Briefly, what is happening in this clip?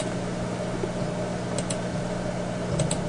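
A few scattered faint clicks of a computer mouse over a steady low hum.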